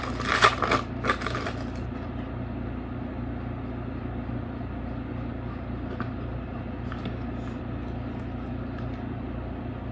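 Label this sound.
foil wrapper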